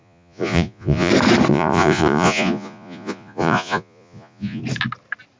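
Handling noise: a dense stretch of rustling and scraping from about one to three seconds in, then scattered shorter scrapes and a few sharp clicks.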